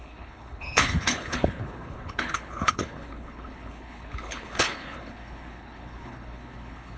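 A run of sharp clicks and rattling knocks about a second in and again around two to three seconds, then one louder, sharper knock about five seconds in.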